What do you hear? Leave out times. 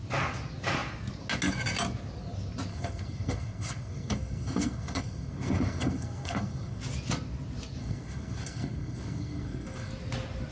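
Spoon knocking and scraping against a frying pan of chile sauce.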